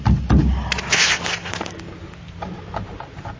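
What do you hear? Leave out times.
An irregular run of knocks and taps.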